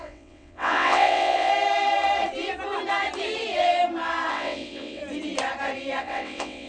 a meeting with representatives from seven of the DMI women groups in their regular meeting place in Chipata/ Lusaka. The women sing and dance community awareness in songs about women empowerment, HIV/ AIDS or childcare.
Lusaka Province, Zambia